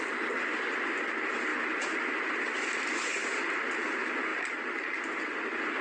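A steady hiss of background noise, with a few soft clicks as a paper cutout is handled.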